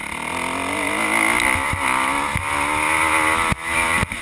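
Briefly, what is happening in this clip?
Dirt bike engine revving up and down as it accelerates and shifts along a motocross track, with wind buffeting the microphone and knocks from the rough ground.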